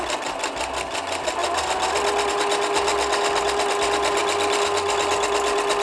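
Singer Patchwork sewing machine with a walking foot fitted, running steadily and sewing a serpentine stitch through quilted flannel: rapid, even needle strokes over a steady motor hum. It stops near the end.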